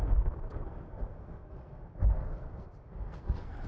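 Wind buffeting the microphone in uneven low gusts, strongest at the start and again just past two seconds, with a few light ticks near the end.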